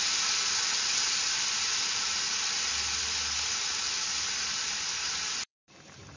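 Whole beef tenderloin (filet mignon) searing in a frying pan, a steady loud sizzle. It cuts off abruptly about five and a half seconds in, leaving a much quieter background.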